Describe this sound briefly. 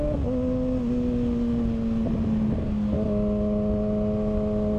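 2021 Kawasaki ZX-6R's inline-four engine through an M4 carbon slip-on exhaust, under way.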